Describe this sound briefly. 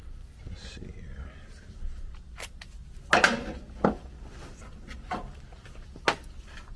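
Irregular metallic clanks, knocks and rattles of a sheet-metal blower housing, cabinet panels and hand tools being handled, coming in clusters with short lulls between them.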